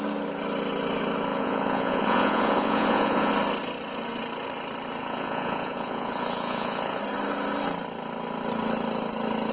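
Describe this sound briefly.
Scroll saw running and cutting MDF.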